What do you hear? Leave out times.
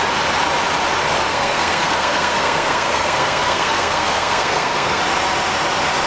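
Steady flight-deck noise of a Boeing 737-300 at cruise altitude: an even rush of air with a faint steady tone running through it.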